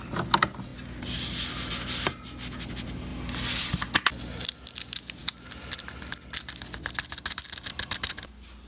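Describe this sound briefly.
Clinks, taps and rattles of a stainless steel travel mug and a sweetener packet being handled while coffee is made, over a steady low hum.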